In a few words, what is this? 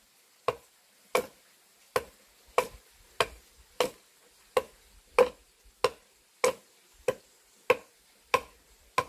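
axe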